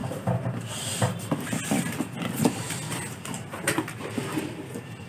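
Cardboard box flaps being opened and paper inserts handled: irregular rustles, scrapes and small knocks.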